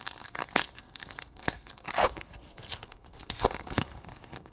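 Plastic-foil wrapper of a Panini Elite Draft Picks football card pack being torn open by hand, an irregular run of crinkling and tearing, loudest a little past two seconds in.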